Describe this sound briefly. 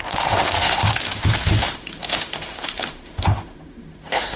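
Metal trading-card tins being handled and opened: irregular knocks and clatters of the tins, with crinkling and tearing of plastic shrink-wrap as the packs are taken out.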